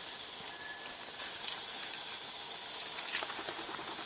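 Night insects of the rainforest calling in a steady, high-pitched chorus, with a few faint ticks.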